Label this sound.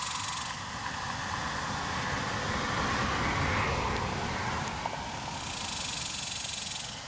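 traffic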